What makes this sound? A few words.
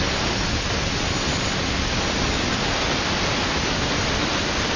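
metal file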